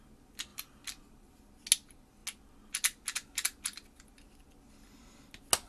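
Irregular light clicks and taps of IC chips and black plastic IC carriers being handled on a workbench, with a sharper click near the end.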